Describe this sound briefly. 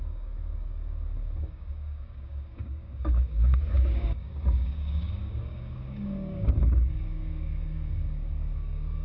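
Jeep Wrangler JK's engine pulling the vehicle up a muddy trail.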